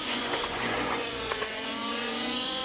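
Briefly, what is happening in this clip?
Nitro glow-engine radio-controlled helicopter flying aerobatics: the engine and rotor buzz, and the pitch keeps rising and falling as it manoeuvres.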